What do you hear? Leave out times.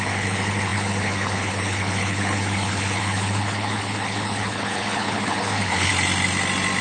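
Small crawler bulldozer's diesel engine running steadily, its note shifting a few times as the machine works the dirt with its blade.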